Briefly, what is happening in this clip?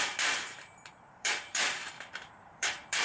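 A small body hammer tapping dents out of a 1978 Ford F-150's anodized aluminum grill shell from behind. The blows are light and irregular, about fifteen sharp metallic taps, some coming in quick pairs or clusters, each ringing briefly.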